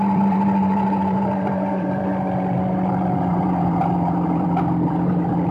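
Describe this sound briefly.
Sportbike engine running steadily at track speed, its note dipping slightly and rising again, heard from a camera on the bike with wind rush over it.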